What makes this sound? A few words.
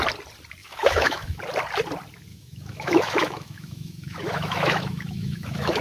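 wading footsteps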